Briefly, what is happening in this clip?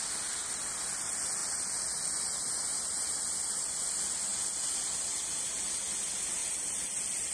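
Waterfall: water pouring and rushing with a steady, unbroken hiss.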